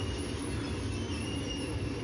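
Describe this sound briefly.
Bakery bread-oven machinery running: a steady low rumble.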